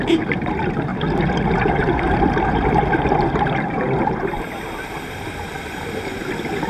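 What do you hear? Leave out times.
Scuba diver breathing through a regulator underwater.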